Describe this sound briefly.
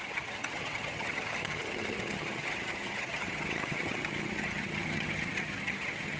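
Outdoor field ambience: a steady high hiss, with a faint low hum that comes and goes and scattered light ticks.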